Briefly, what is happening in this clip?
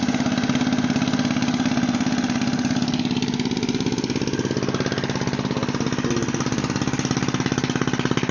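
Mud boat tiller's engine running steadily as the tiller works through a flooded rice paddy, holding an even pitch.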